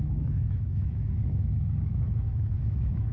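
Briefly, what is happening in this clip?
Harley-Davidson V-twin motorcycle engine running steadily while the bike rides along at street speed.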